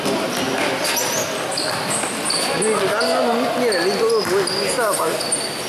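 Basketball game on a gym court: the ball bouncing, high squeaks of sneakers on the floor, and players' voices, with one man calling out loudly from about three to five seconds in.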